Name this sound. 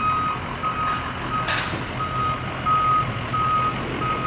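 reversing alarm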